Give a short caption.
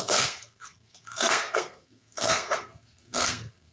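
Kitchen knife slicing through a bunch of fresh chivai greens on a plastic chopping board.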